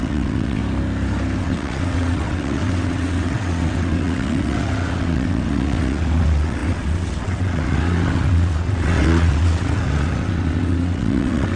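Quad bike engine running under way, its note rising and falling as the throttle changes.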